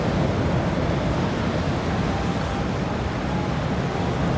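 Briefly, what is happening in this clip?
Steady low rumble of boat traffic and water wash, with wind on the microphone.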